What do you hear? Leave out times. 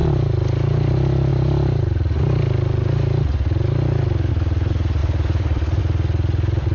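CrossFire motorcycle engine running under load off-road, loud throughout, its pitch rising and falling repeatedly as the throttle is opened and eased.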